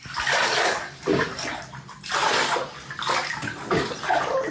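Water from a handheld shower sprayer spraying and splashing in a bathtub as a Labrador puppy is rinsed, swelling and dropping in about four uneven gushes.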